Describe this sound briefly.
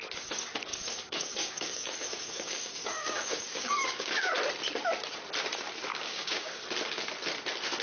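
Young boxer puppies playing, with short whimpers and yips and the scuffle and patter of paws and toys.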